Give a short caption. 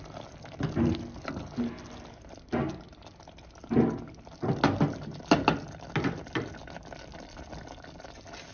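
Glass-jar countertop blender puréeing hydrated dried chiles with meat broth.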